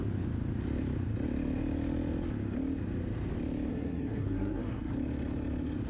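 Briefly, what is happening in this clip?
Dirt bike engine running under load while being ridden on a trail, revving up and down repeatedly as the throttle opens and closes.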